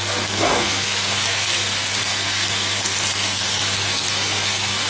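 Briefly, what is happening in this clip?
Steaks searing in a very hot oiled pan, sizzling steadily and evenly; a strong sizzle like this is the sign that the pan is hot enough.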